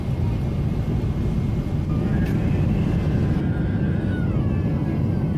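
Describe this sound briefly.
Steady low rumble of a Boeing 777's jet engines and airflow, heard inside the passenger cabin.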